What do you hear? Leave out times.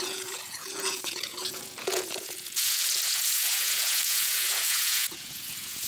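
Diced onion frying in butter in a frying pan, sizzling.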